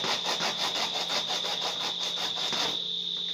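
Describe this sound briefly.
Fresh corn cobs grated on a metal box grater into a bowl.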